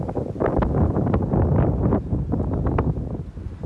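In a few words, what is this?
wind noise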